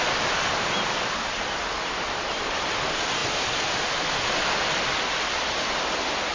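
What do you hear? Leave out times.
Ocean surf.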